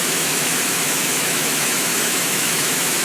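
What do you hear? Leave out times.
River waterfall rushing steadily over a low rock ledge, a constant even hiss of falling white water with no breaks.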